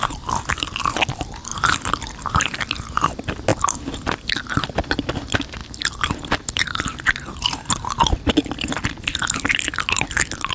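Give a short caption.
Close-miked chewing of Hadir dried jujube sweets, a sticky, chewy texture, with many sharp wet clicks of the mouth.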